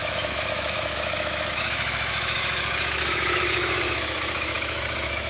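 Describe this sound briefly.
Husqvarna Norden 901 adventure motorcycle's 889 cc parallel-twin engine running steadily at low speed while the bike is ridden slowly.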